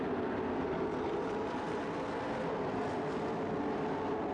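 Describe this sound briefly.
Engines of several dirt-track race trucks running hard together at racing speed: a steady, loud blend of engine noise.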